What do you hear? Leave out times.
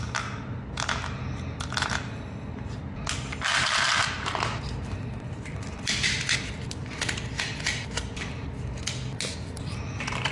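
Hard plastic candy packaging handled close to the microphone: sharp clicks from the flip-top lid of an Ice Breakers Ice Cubes gum container, and short bursts of rapid clicking as the gum pieces rattle in the plastic.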